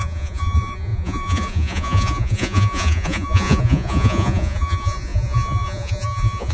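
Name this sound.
backup alarm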